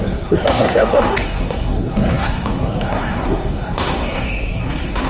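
Badminton rally: several sharp cracks of rackets striking the shuttlecock, irregularly spaced about a second or more apart, over a murmur of background voices.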